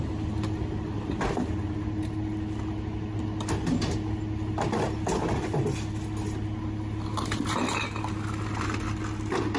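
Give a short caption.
Rear-loader garbage truck's engine running at raised revs for the packer hydraulics.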